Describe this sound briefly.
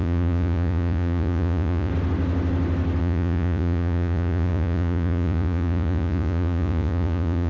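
Rotax 582 two-stroke twin-cylinder engine of an X'Air Standard microlight droning steadily in flight, heard from the cockpit, with a deep hum and a steady pitch.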